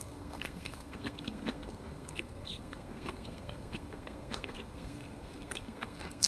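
Close-miked chewing of a soft white-bread sandwich filled with pandan kaya and coconut: a bite at the start, then a run of small wet mouth clicks while chewing, with a sharper click near the end.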